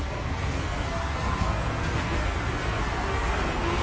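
Steady road traffic noise, a continuous hum of cars on a city street.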